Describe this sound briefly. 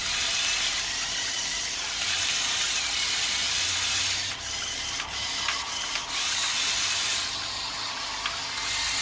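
Small electric motors and plastic gearing of a motorized LEGO Technic 8043 excavator whirring steadily as it slews and drives its boom and arm.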